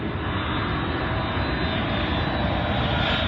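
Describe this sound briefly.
Boeing 747's four turbofan engines on landing approach, passing low overhead.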